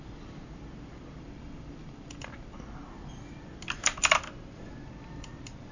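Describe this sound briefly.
Typing on a computer keyboard in quick runs of keystrokes.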